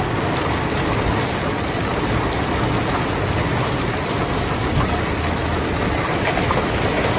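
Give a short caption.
Hail mixed with heavy rain pelting wet asphalt, a dense steady hiss and patter.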